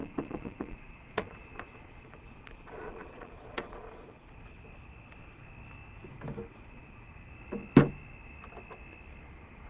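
Crickets chirping steadily, with a few sharp clicks and knocks of something being handled, the loudest about seven and a half seconds in.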